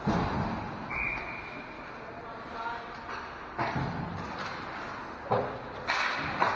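Ice hockey game sounds: sharp knocks of sticks and puck on the ice and boards, about five over the stretch, echoing in the rink, with players' voices calling out.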